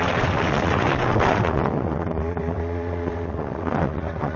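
Small boat's outboard motor running steadily at cruising speed, with wind buffeting the microphone through the first couple of seconds. A single brief thump near the end.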